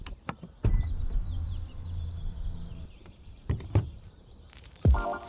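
Light clicks and knocks with birds chirping faintly behind, then a low hum for about two seconds. About three and a half seconds in, a charging plug goes into an electric car's port with a sharp click. A short pitched sound and another click follow near the end.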